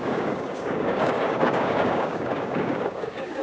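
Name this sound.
voices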